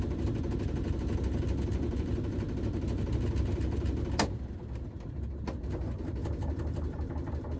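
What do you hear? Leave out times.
Shipman 28 sailboat's inboard engine running steadily at low revs while the boat motors out.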